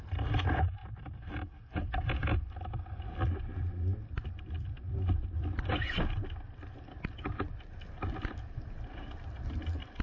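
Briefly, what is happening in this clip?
Underwater sound picked up through a speargun-mounted action camera's housing.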